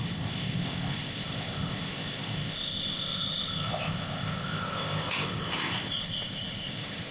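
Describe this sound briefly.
Steady hiss with a low hum under it, broken by two pairs of sharp clicks or knocks.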